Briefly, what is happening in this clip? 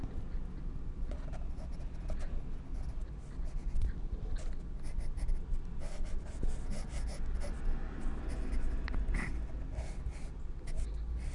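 Pencil scratching on drawing paper in short, quick sketching strokes.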